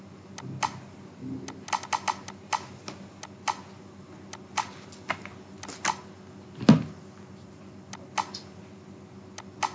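Irregular sharp clicks of a computer mouse and keyboard being worked at a desk, with one louder, duller knock about two-thirds of the way in.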